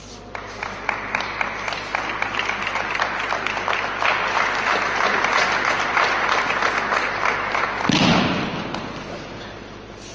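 Scattered hand claps from spectators begin about half a second in and reach a few claps a second. About eight seconds in comes one loud thud with a hall echo: a judoka thrown onto the tatami, landing in a slapping breakfall.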